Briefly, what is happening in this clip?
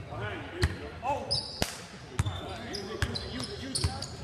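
Basketball bouncing on a hardwood gym floor during live play, with players' voices, all echoing in a large gym hall.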